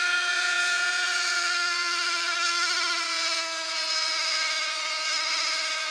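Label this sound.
rotary tool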